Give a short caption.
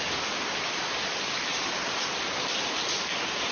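Steady rain falling: an even hiss with scattered individual drops ticking through it.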